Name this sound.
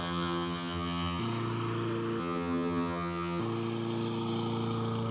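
lawn mower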